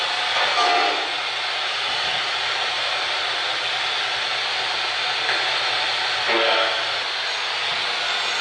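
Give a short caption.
Steady radio static hiss from a handheld radio.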